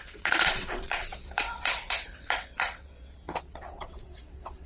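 Silicone pop-it fidget toy bubbles being pressed and popping: a quick run of pops, then single pops about every quarter second, turning to softer clicks after about three seconds.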